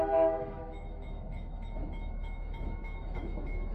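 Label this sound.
diesel locomotive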